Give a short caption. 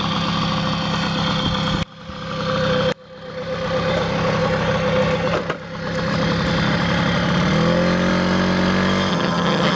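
Stock 1978 JCPenney Pinto moped's small Kromag two-stroke engine idling steadily.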